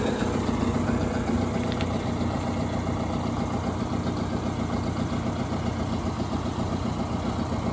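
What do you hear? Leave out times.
John Deere 5100M tractor's four-cylinder diesel idling just after starting.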